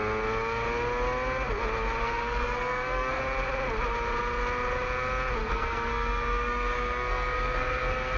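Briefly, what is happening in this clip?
600cc sport bike engine at racing speed.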